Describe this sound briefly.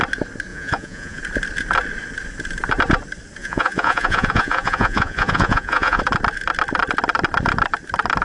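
Mountain bike descending a rough dirt trail, its chain and frame rattling over the bumps as picked up by a camera on the handlebars.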